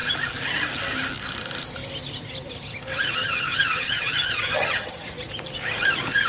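Spinning reel on a feeder rod being wound in three spells with short pauses between, a whirring gear sound as a hooked fish is reeled in.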